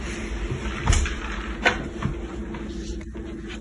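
A few light knocks over a low room hum, the strongest about a second in and two smaller ones shortly after: handling noise from the cell phone being moved around.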